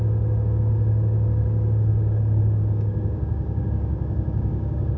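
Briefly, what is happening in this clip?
Isuzu Erga city bus (PDG-LV234N2) with its diesel engine under way.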